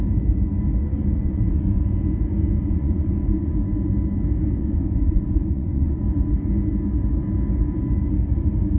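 Cabin noise inside an Airbus A321neo climbing just after takeoff: a loud, steady low rumble from its Pratt & Whitney PW1100G geared turbofan engines at climb power, with a faint steady whine over it.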